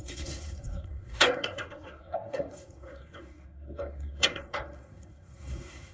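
Sharp metallic clinks of a wrench and oxygen-sensor socket knocking against the steel exhaust pipe as the sensor is worked. The two loudest come about one and a half and four and a half seconds in, each with a brief ring, over a low steady hum.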